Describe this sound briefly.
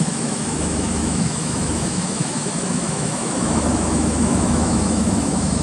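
Steady outdoor background noise with a low rumble of distant road traffic that swells and fades, over a constant hiss.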